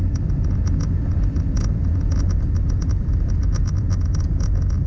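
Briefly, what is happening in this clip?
Cabin sound of an Airbus A320neo's CFM LEAP-1A engines spooling up to takeoff thrust.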